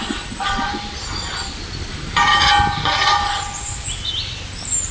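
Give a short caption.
Small birds chirping and trilling on and off.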